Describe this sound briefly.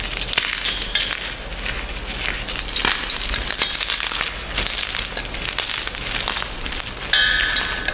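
Gym chalk being crushed and crumbled by hand: a dense, continuous crunching with fine crackling from chunks breaking and powder being squeezed.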